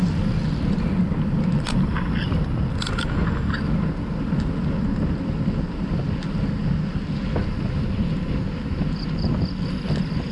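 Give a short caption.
Wind buffeting the microphone and tyre rumble while riding a bicycle along a concrete road: a loud, steady low rumble.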